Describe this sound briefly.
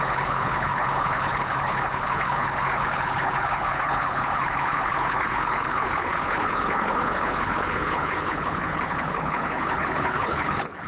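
1984 M1008 Chevrolet pickup's 6.2L Detroit Diesel V8 idling steadily.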